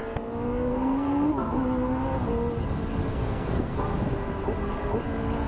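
Kawasaki ZX-10R inline-four superbike engine accelerating under way. Its pitch climbs steadily, drops sharply at an upshift about one and a half seconds in, then holds fairly level with small rises and falls.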